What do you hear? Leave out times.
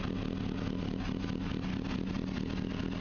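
1999 Honda Hornet 600's inline-four engine running through a Two Brothers Racing aftermarket exhaust.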